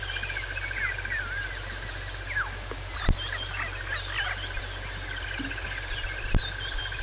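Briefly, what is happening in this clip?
Outdoor bush ambience at a waterhole: several birds chirping and calling over a steady high-pitched drone, with scattered sharp clicks and a constant low hum.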